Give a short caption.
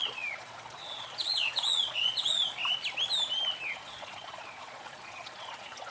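Babbling stream trickling steadily.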